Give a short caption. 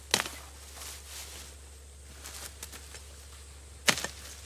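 Carbon-steel chopper blade hacking through willow shoots.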